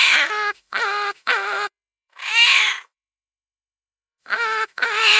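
Cat-like meowing: a run of short and longer wavering meows with dead silent gaps between them, the same run of calls starting over about four seconds in.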